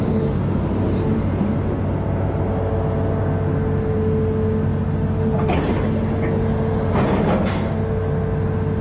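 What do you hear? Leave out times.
Amphibious excavator's diesel engine running steadily under work.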